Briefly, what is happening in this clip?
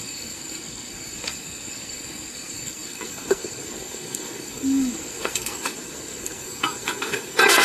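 Insects trilling steadily on two high, unbroken notes.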